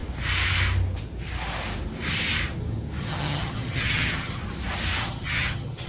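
Water spraying from a hose spray wand onto soil-filled seedling trays, a hiss that swells and fades every second or two as the spray sweeps back and forth. A low rumble runs underneath.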